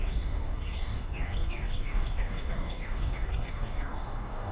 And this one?
Soundscapes > Urban
AMBSubn-Spring Madisonville Neighborhood Midday with traffic QCF Cincinnati ZoomH4n
Neighborhood Afternoon with passing traffic